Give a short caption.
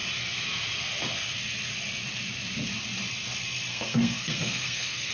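Model diesel train running on layout track: a faint steady hiss and low hum, with a few soft clicks from the wheels on the rails.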